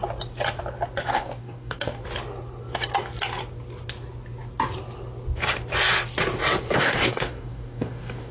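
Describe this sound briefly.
Old slime being squeezed and pulled out of a small clear plastic jar by hand: sticky clicks and crackles with light plastic knocks.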